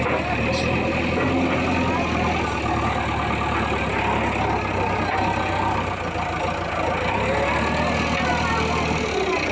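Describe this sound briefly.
JCB backhoe loader's diesel engine running as the machine pushes soil with its front bucket, the engine note stepping up and down several times as it works.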